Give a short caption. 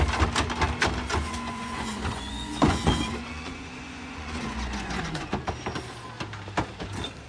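CNG McNeilus rear-loader garbage truck working a pickup: the engine runs steady under the hydraulics while carts bang and clatter against the hopper.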